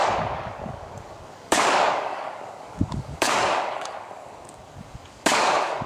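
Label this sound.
pistol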